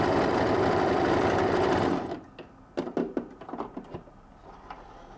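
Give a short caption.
Lucznik 555 Laura electric sewing machine running at a steady speed, stitching a twin-needle test seam.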